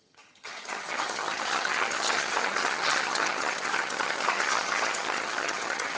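Audience applauding: a brief hush, then clapping breaks out about half a second in and holds steady.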